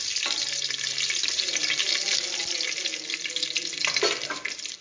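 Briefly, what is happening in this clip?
Whole spices (cumin, cloves, cardamom, cinnamon and bay leaf) sizzling and crackling in hot ghee and oil in an aluminium pressure cooker, stirred with a spatula: the tempering stage of the dish.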